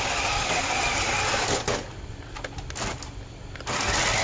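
Toy RC drift car (Jada 2025 Ford Mustang GT wide body) running on a tile floor: a small electric motor whining with the hiss of hard drift tyres. It fades about two seconds in after a click, then comes back loud as the car passes close near the end.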